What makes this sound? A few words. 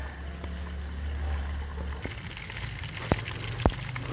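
rooster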